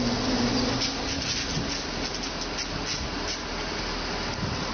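High-voltage electric arc at the top of a power pole, drawn during a hot-stick operation on the line: a loud steady buzzing hum with harsh noise, the hum fading about one and a half seconds in, followed by a string of sharp crackles and pops.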